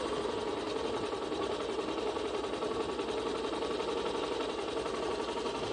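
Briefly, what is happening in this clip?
Vehicle engine running steadily while driving along a rough dirt road.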